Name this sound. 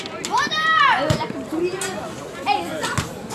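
voices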